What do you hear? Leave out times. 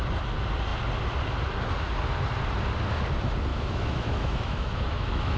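Steady rush of wind buffeting a chin-mounted helmet camera's microphone on an electric scooter ridden at high speed, a dense low rumble with hiss above it.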